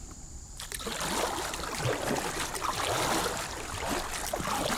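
A kayak coming ashore on a stony sandbar: water splashing and the hull scraping and crunching over stones, starting about a second in and going on as an uneven run of crackles and knocks.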